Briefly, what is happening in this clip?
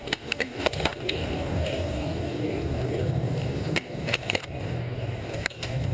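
Airsoft guns firing in short bursts of sharp snaps, several clusters of rapid clicks, over a steady low rumble.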